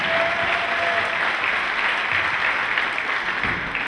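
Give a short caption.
Crowd applauding in the arena, the clapping slowly dying away.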